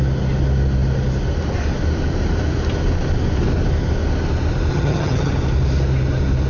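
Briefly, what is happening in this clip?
Steady low engine and road drone inside a moving vehicle, swelling slightly a couple of times.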